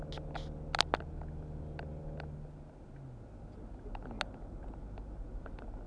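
Car engine and road rumble heard from inside the cabin. The engine hums on a steady note, which drops away about two and a half seconds in, and a few sharp clicks and knocks come through, the loudest a quick double knock about a second in.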